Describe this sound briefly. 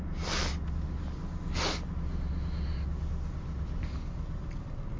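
Truck's diesel engine running with a steady low rumble.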